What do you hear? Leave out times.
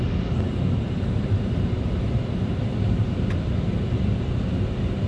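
Inside the cabin of an Embraer E190 airliner, its two GE CF34 turbofan engines running: a steady low rumble with a few faint steady whining tones above it, level throughout.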